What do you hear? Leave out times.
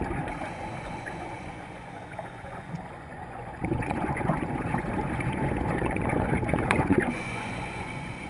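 Scuba regulator breathing heard underwater.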